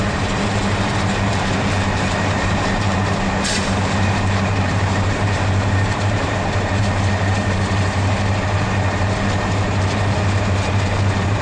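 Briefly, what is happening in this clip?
Union Pacific EMD diesel locomotives working as mid-train DPUs in a freight train, a steady low drone under the rolling noise of the train.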